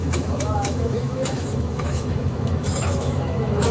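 Metal spatula and fork clicking and scraping on a teppanyaki griddle as fried rice is turned: several sharp clicks at irregular intervals, over a steady low hum and background voices.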